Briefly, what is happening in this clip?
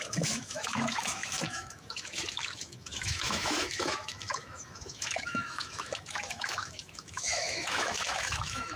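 Hands scooping and slapping through wet mud and shallow water.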